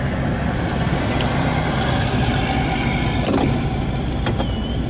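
Pickup truck engine idling, heard from inside the cab, with a loud clunk about three and a half seconds in and a lighter click a second later as the column shift lever is worked into reverse. Near the end the truck's backup alarm gives its first short beep, the sign that it is now in reverse.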